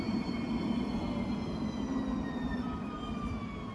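Alstom Citadis 305 tram passing at low speed: a steady rumble of wheels on rail under a whine of several high tones that slowly fall in pitch.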